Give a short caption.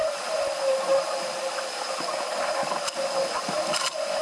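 Steady rushing of water and wind as a Musto Skiff sails.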